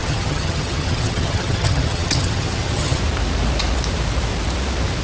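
Small metal parts of a disassembled Kaba Ace dimple lock clicking and tapping as the cylinder, a flat tool and tweezers are handled to get the pins out. There are about five faint, sharp clicks: one shortly after the start, two close together around the middle, and two more about two-thirds of the way through.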